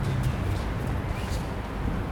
Kilinskiego Lodz, autor: Aleksandra Chciuk